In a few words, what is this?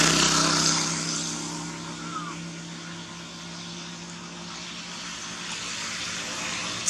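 vehicle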